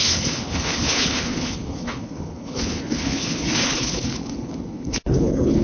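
Disposable plastic gloves crinkling and rustling as hands handle a rolled kimbap. A little before the end the sound cuts off abruptly and gives way to a steady low background noise.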